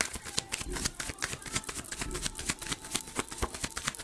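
Tarot cards being shuffled by hand: a quick, uneven run of light card clicks and flicks.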